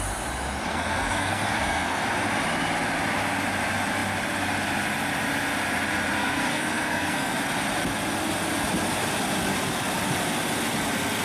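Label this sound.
diesel train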